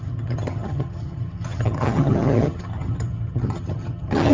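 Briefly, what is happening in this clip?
Zipper on a fabric insulated double-decker lunch bag being pulled in several short runs.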